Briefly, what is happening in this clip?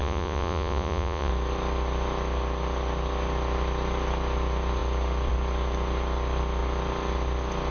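A motor running steadily, a constant hum with a deep low rumble and an even hiss over it.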